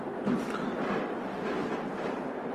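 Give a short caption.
Steady room noise with no speech, a few faint brief sounds in it.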